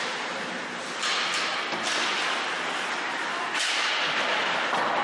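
Ice hockey play heard from rinkside: skate blades scraping and carving the ice, broken by several sharp hits of sticks and puck, the loudest about two thirds of the way through.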